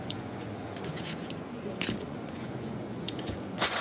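Trading cards in plastic holders being handled on a tabletop: a few light clicks and scrapes, with a louder sharp rustle near the end, over a steady room hum.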